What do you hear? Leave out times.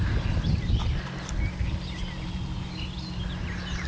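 Outdoor ambience.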